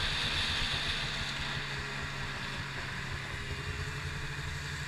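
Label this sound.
snowmobile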